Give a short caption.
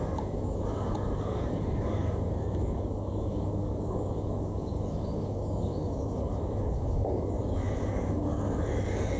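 Crows cawing now and then over a steady low background rumble.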